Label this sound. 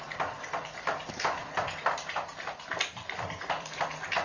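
puppy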